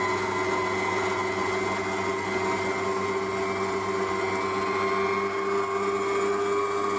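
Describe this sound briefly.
Electric stand mixer motor running steadily with a whine, its flat beater turning through mashed boiled cassava in a stainless steel bowl.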